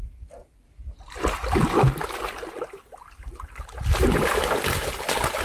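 A hooked rohu splashing and thrashing in the shallows as it is hauled in on a hand-line, in two bouts, the second louder, with two sharp slaps near the end as it is landed.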